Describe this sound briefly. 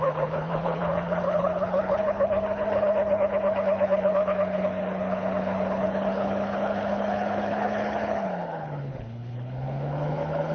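Jeep Wrangler LJ's Golen 4.6-litre stroker inline-six revving hard and held at high revs while the rear tyres spin on wet pavement in a burnout.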